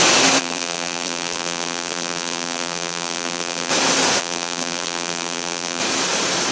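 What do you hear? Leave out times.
Hwacheon VT-1150+ vertical turning center rough-turning the outside diameter of an SCM430 steel part.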